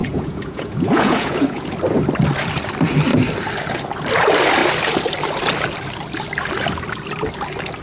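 Water splashing and sloshing against the side of a small boat as a scuba diver surfaces alongside and passes up his camera housing, with a sharp knock about three seconds in.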